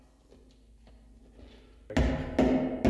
Sound effects > Objects / House appliances
A hammer hammering a nail in distance.